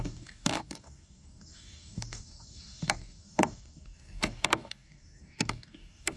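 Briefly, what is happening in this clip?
Irregular knocks and clunks of gear against the hull of a small one-man boat.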